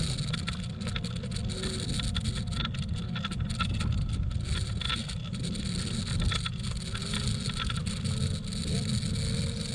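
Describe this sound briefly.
AOVO electric scooter ride on asphalt: a loud low rumble of wind on the scooter-mounted camera's microphone and tyres on the path, with frequent small rattles and knocks over bumps.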